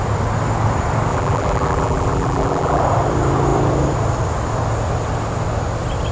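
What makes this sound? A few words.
insects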